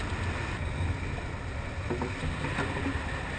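Steady low wind rumble on the microphone, mixed with sea and water noise.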